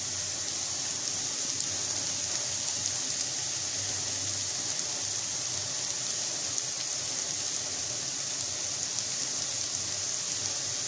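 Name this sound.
frying food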